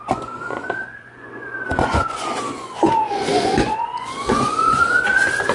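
A siren wailing, its pitch rising and falling slowly twice, over short rustles and clicks of cardboard packaging being unfolded by hand.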